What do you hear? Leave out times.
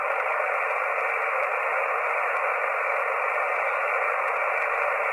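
CB transceiver in receive on upper sideband at 27.565 MHz, its speaker giving a steady hiss of band noise with no station coming through.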